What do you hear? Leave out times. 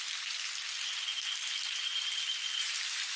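Steady light rain falling, heard as an even hiss with scattered drop ticks.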